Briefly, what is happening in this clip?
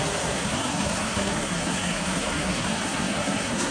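Samsung eco bubble front-loading washing machine in a high-speed spin: the drum runs really loud and steady with a constant hum.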